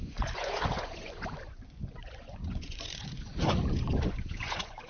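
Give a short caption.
Wind buffeting the microphone in gusts, with scattered clinks and knocks from an anchor chain and water sloshing as someone wades in shallow water handling the anchor of a small aluminium boat.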